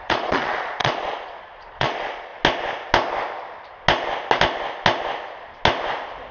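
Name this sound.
pistol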